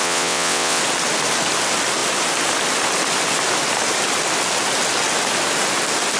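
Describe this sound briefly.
Steady rain falling: an even, unbroken hiss with no pauses.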